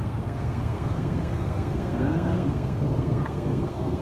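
A steady low rumble of background noise, with a faint voice briefly heard a couple of times.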